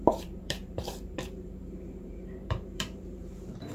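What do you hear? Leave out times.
Knife chopping on a cutting board.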